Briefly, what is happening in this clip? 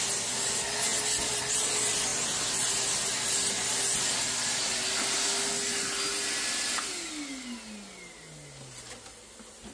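Wet/dry shop vacuum running steadily.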